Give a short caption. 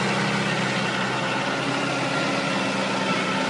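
New Holland tractor's diesel engine running steadily as it pulls a rotary tiller seed drill through the soil.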